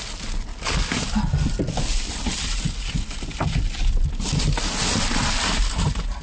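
Crinkling and crackling of a reflective foil windscreen sun shade being unfolded and pressed against the inside of the windscreen. It stops about a second before the end.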